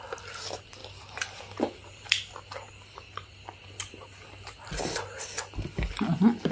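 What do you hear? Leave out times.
Close-miked biting and chewing as cooked meat is gnawed off a beef bone, with scattered crunches and wet mouth sounds.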